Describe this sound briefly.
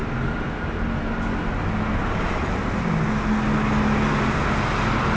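Urban road traffic: a steady rumble of passing cars and buses, with engine hum that swells and fades a couple of times and a faint rising whine early on.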